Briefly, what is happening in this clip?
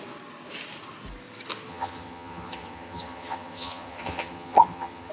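Small taps, rustles and clicks of hands, a fork and food being handled on a ceramic plate while a bagel sandwich is assembled.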